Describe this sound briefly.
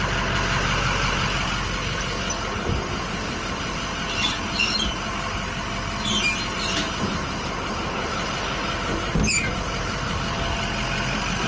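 Ford 6.0 Power Stroke V8 diesel idling steadily while the utility bed's steel compartment doors are opened and handled.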